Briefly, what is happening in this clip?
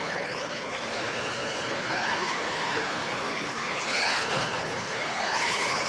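Several radio-controlled offroad racing cars' electric motors whining together, their pitch rising and falling over and over as the cars accelerate and slow through the corners.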